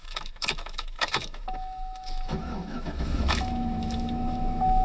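A few sharp clicks, then a GMC pickup truck's engine starting about two and a half seconds in and settling into a steady idle, with a thin steady whining tone over the engine.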